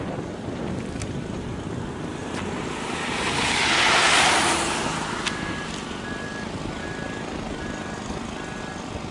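Moving road vehicle: steady engine and road rumble with wind on the microphone, and a rush of noise that swells and fades about four seconds in. In the second half a faint high beep repeats about twice a second.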